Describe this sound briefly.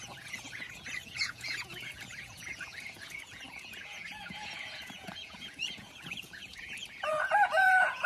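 A flock of young ducks and chickens, with a constant chatter of high peeping and clucking.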